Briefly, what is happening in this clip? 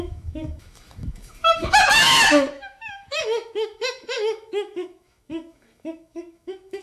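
A chimpanzee calling.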